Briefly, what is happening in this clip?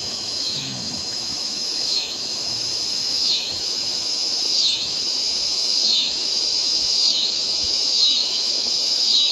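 Steady chorus of insects on a riverbank.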